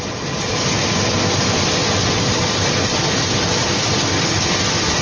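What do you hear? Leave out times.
Codimag Viva 340 label printing press running, a steady machine hiss and hum with faint steady whine tones from its rollers and moving web of labels.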